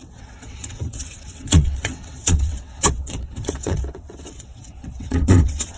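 Ratchet tie-down strap being cranked tight, its metal ratchet handle and pawl clacking several times at uneven intervals.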